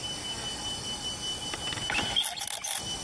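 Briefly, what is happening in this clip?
Outdoor ambience.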